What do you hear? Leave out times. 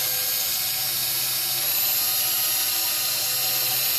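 Cordless drill with a 3/8-inch twist bit boring slowly through a steel mower frame, running steadily with its pitch shifting as the bit bites.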